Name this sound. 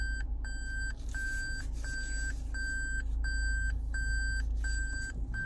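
reversing beeper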